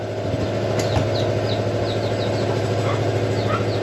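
A motor runs with a steady, even hum, while small birds give short falling chirps again and again over it. A couple of light clicks come about a second in.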